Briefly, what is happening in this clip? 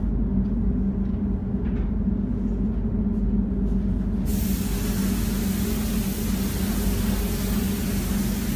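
Compressed-air paint spray gun hissing as it sprays.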